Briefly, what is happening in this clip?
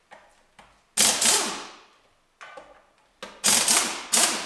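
Impact wrench firing in short bursts of rapid hammering on the Jeep Wrangler JL's spare-tire lug nuts, about half a dozen bursts with pauses between, loosening the nuts to take the spare off. Each burst echoes in the closed garage.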